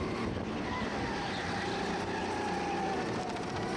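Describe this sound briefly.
Go-kart engine heard close up from onboard the kart, its pitch rising and falling as the driver accelerates and lifts through the corners.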